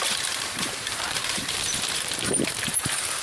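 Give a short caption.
Mountain bike riding over a rough dirt trail, picked up by a handlebar-mounted camera: continuous rattling and clicking from the bike and the mount over bumps, with tyre noise and low knocks.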